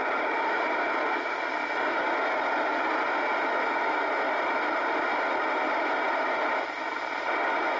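Steady FM static hiss from an Icom communications receiver's speaker, tuned to the 70 cm satellite downlink with no signal coming through. The hiss dips briefly twice, about one and a half seconds in and near the end.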